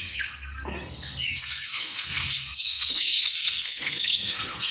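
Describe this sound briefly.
Several budgerigars warbling and chattering continuously, a dense stream of quick high calls.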